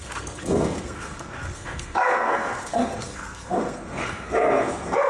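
A husky and a smaller dog barking during rough play-chasing: about six short barks, irregularly spaced roughly a second apart.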